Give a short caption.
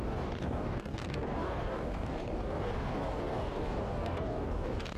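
Loud, steady wind noise of freefall: air rushing over a body-worn camera's microphone.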